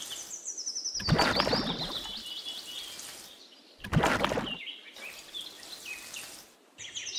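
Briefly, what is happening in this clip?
Farmyard animal sounds: bird chirps and livestock calls.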